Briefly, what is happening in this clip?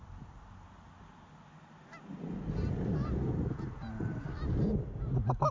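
Canada geese honking.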